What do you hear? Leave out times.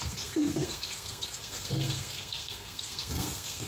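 Perkedel (potato fritters) frying in oil in a covered wok: a faint, steady sizzling hiss with scattered pops and light knocks.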